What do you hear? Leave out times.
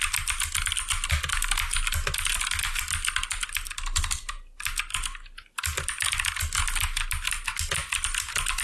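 Fast typing on a Keychron K2 hot-swappable mechanical keyboard with an aluminium frame and blue clicky switches.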